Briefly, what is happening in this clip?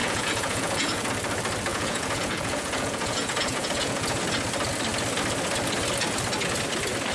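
A steady mechanical rattle, like an engine running without a break.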